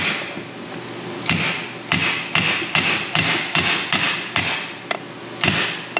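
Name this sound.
hammer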